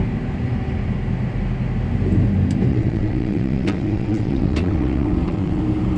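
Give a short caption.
Diesel engines of a bus and a heavy lorry close by, pulling away over a level crossing.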